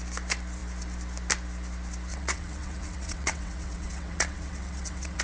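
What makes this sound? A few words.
clock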